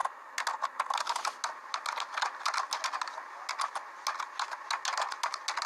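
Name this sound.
clicking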